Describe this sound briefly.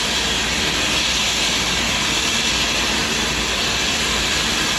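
Engines of a small turboprop plane running at takeoff power.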